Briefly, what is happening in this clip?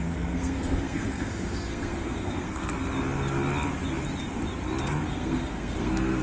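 Distant town ambience: a steady low rumble of traffic, with faint brief tones now and then.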